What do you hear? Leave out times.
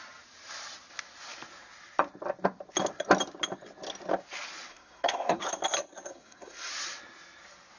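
A ratchet turning a socket on an extension bar to loosen a bolt in a truck frame bracket. The ratcheting comes in short bursts, with metal clinks and gaps between the strokes.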